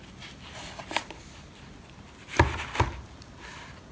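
Pages of a children's finger-puppet board book being handled and turned: a faint rustle about a second in, then two soft thumps near the end.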